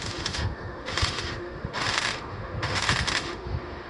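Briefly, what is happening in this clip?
Electric arc welding on steel square tubing.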